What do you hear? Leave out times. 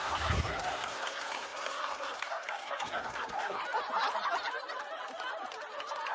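Studio audience laughing and clapping after a punchline, the laughter slowly dying down.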